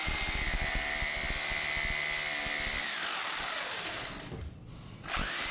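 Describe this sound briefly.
Corded electric hand drill boring holes into window and door frames for termite treatment.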